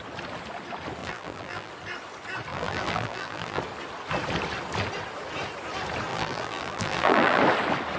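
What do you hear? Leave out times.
Water splashing and sloshing as a large crocodile moves in the shallows with a hippo carcass in its jaws.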